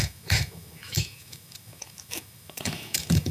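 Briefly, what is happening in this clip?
Computer keyboard keystrokes: a handful of separate sharp taps.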